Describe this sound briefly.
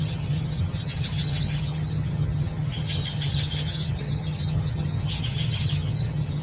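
Steady high-pitched chorus of crickets and other insects, with trains of quicker chirping now and then, over a low steady rumble.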